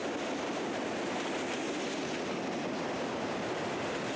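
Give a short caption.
Loaded autorack freight cars rolling past close by: a loud, steady noise of steel wheels on the rails, with faint brief high-pitched squeals now and then.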